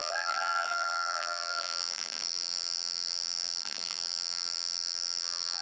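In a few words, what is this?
rooster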